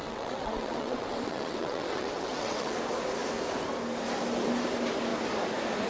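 Surf and rushing water at an ocean inlet, with wind on the microphone. A boat motor's low steady drone comes in faintly and is clearest in the second half.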